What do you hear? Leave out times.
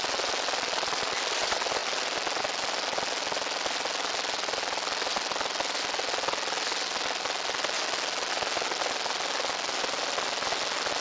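Motor-driven rebar bending machine running steadily, a loud dense rattling clatter.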